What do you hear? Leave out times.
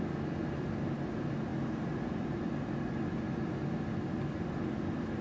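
Steady jet engine drone from the Boeing 747-100 Shuttle Carrier Aircraft flying past, a low rumble with a faint constant whine above it.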